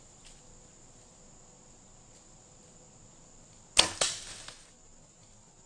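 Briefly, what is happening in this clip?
Mathews V3 compound bow firing.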